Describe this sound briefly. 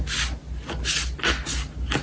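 Chef's knife cutting through rolled phyllo-dough baklava in a metal baking tray.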